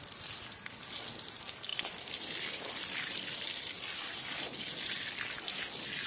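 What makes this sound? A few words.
watering can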